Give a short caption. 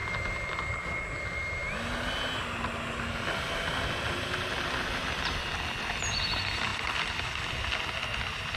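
E-flite F-16's 70 mm electric ducted fan whining.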